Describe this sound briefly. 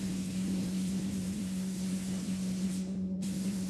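Paint spray gun hissing in long bursts, cut off briefly a number of times as the trigger is released, over a steady low hum.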